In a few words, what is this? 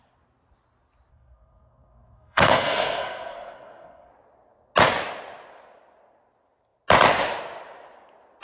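gun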